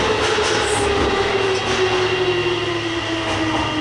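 Tokyo Metro 16000-series (2nd batch) train's Toshiba IGBT inverter and permanent-magnet synchronous motors whining in a steadily falling pitch as the train brakes from about 35 to 25 km/h. Steady wheel and running rumble lies underneath.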